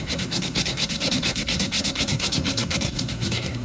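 Felt-tip marker scribbling rapidly back and forth on an egg-carton heart, colouring it in: a faint, fast, even rubbing of many strokes a second. A short soft sound comes right at the start.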